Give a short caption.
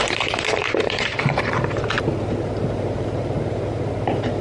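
Kitchen knife cutting soft white cheese into cubes on a wooden cutting board.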